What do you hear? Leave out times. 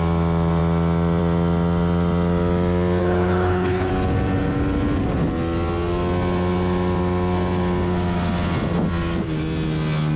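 Suzuki GSX-R150's single-cylinder four-stroke engine running under way.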